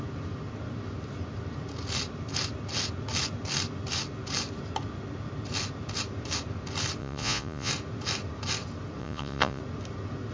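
Brass-bristle scratch brush scrubbing a small brass-tube and steel-wire chain against a wooden bench pin, in quick back-and-forth strokes about two and a half a second, with a brief pause midway. A single sharp click near the end.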